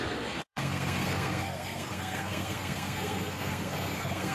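Coach bus diesel engine running under way, heard from the driver's cab, a steady low engine note. The sound cuts out completely for a split second about half a second in.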